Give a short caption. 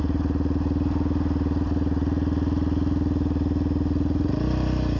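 Yamaha Raptor 700R quad's single-cylinder four-stroke engine, fitted with a full CT Racing exhaust, idling steadily.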